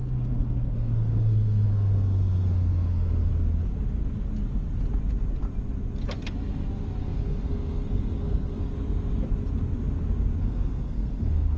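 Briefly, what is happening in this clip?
Nissan Skyline R34 GT-T's turbocharged straight-six heard from inside the cabin, running at moderate revs with the engine note stepping and gliding in pitch a few times.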